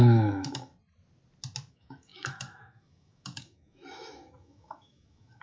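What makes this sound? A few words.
computer clicks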